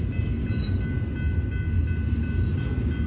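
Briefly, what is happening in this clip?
Norfolk Southern intermodal container train rolling past, its cars making a steady low rumble.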